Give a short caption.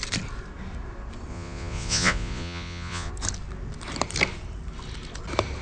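Knife and hands filleting a large blue-eye trevalla on a plastic cutting board: scattered taps, knocks and scrapes of the blade and the fish against the board.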